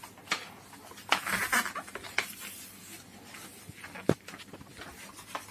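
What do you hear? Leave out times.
Paper rustling and crinkling as a glossy magazine page and a sheet of junk mail are folded in half and creased by hand.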